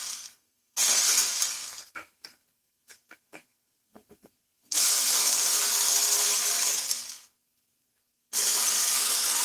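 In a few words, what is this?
power drill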